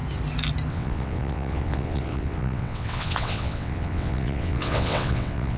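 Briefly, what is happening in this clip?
Hooked crucian carp thrashing at the surface of shallow, reedy water while being played.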